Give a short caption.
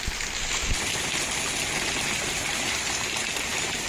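Hailstorm: a dense, steady patter of hailstones hitting the ground and patio.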